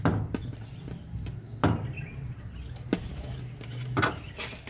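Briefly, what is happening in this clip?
A steady low hum with five short, sharp knocks spread through.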